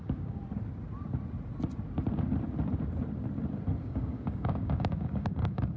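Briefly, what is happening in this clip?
Aerial fireworks shells bursting in a continuous barrage.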